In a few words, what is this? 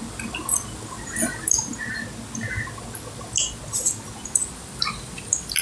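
clicks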